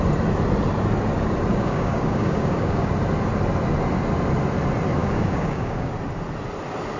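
Car driving over a thick snow-covered road, heard from inside the cabin: steady low road and engine noise, easing a little about five and a half seconds in.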